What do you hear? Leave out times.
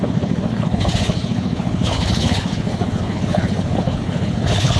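Dongfeng single-cylinder diesel engine running steadily, a fast low even beat, with a few short hissing bursts over it.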